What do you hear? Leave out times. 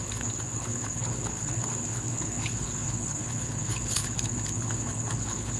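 Pet rabbit chewing a slice of fresh peach held in a hand: soft, irregular crunching clicks. A steady high-pitched whine runs underneath.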